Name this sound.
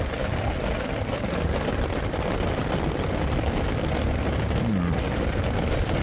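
rain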